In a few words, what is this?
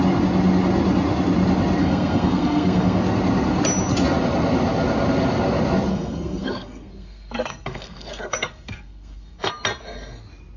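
machine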